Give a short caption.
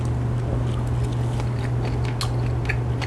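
Close-miked chewing of soft boiled pork jowl-neck meat (gabrisal bossam), with small wet mouth clicks, over a steady low hum.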